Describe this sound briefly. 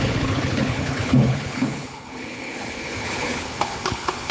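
Small engine driving a charcoal briquette extruder, running steadily.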